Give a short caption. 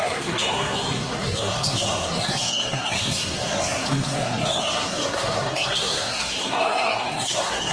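Basketball game sounds in a large gym: a ball bouncing on the hardwood court as it is dribbled, with players and spectators calling out indistinctly, all echoing in the hall.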